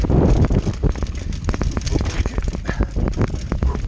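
Mountain bike rolling down a rocky trail of loose slate, its tyres clattering over the stone plates with many quick, irregular clinks and knocks over a steady low rumble.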